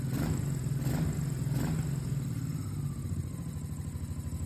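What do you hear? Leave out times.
1988 Honda Shadow VT1100's V-twin engine running steadily on its first start after a carburettor rebuild. It has just fired up and is idling.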